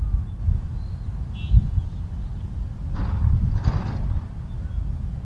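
Outdoor ambience: low wind rumble on the microphone, with two short, harsh sounds about two and a half and three and a half seconds in.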